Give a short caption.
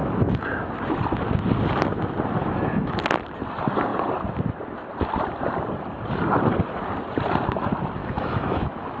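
Heavy wind buffeting the microphone of a waterproof camera on a sea kayak, with water sloshing and splashing around the boat in rough, gusty conditions.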